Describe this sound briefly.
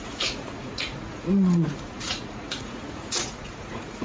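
Close-up eating sounds of a seafood boil: scattered sharp clicks and cracks of snow crab shell being broken and eaten by hand.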